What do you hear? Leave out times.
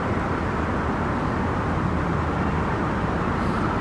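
Steady, even rumble of city traffic, with no single event standing out.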